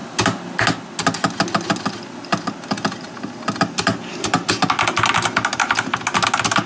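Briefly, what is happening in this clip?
A4Tech Bloody S87 Energy mechanical keyboard being typed on, with its silent red linear switches (BLMS Red Plus) in a silicone-damped case.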